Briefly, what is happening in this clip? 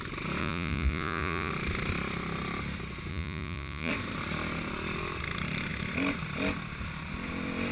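Enduro motorcycle engine running on a rough dirt trail.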